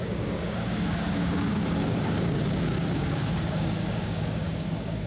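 A steady engine drone with a low hum that swells a little and then eases off again.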